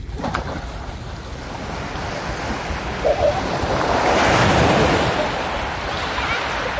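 Small sea waves breaking on a sand and pebble beach; the surf swells to a peak about four and a half seconds in as a wave breaks at the water's edge, then eases off.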